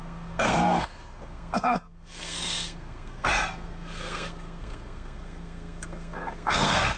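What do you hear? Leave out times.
A man coughing, clearing his throat and gasping several times, his mouth burning from a very spicy steak.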